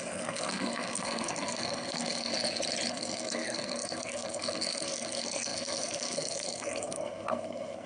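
Spinach green juice pouring in a thin stream through a plastic funnel into a glass jar, trickling steadily and tapering off about six and a half seconds in. A single sharp knock follows shortly after.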